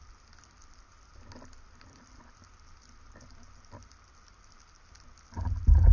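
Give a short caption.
Underwater sound picked up by a camera in its housing.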